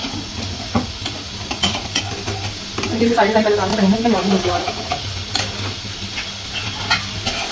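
A spatula scraping and tapping in a non-stick frying pan as scrambled egg with vegetables is stirred, with irregular clicks over a light sizzle of the egg frying.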